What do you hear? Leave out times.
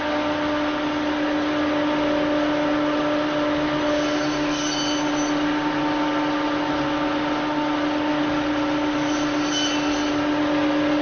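Butcher's band saw running steadily while cutting a goat carcass into small bone-in pieces, with short high screeches several times as the blade bites through bone.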